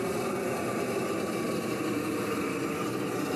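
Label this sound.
flame weeder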